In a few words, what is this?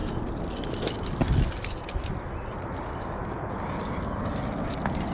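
climbing gear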